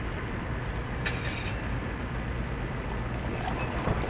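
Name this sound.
ship engine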